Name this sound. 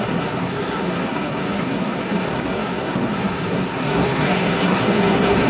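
blower motor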